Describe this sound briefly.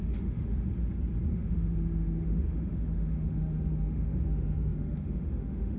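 Cabin noise of a Boeing 737-800 taxiing: a steady, loud low rumble from the CFM56-7B engines at taxi power and the gear rolling on the taxiway, with an engine hum that dips in pitch now and then and a few light clicks.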